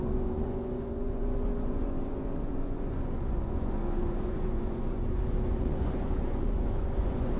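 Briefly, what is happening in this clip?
Sixth-generation Camaro SS 1LE's 6.2-litre LT1 V8, heard from inside the cabin, pulling hard on track.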